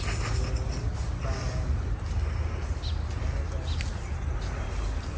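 Outdoor garden ambience: an insect trills with a fine, even, high-pitched pulse over a steady low rumble, with a few faint bird chirps.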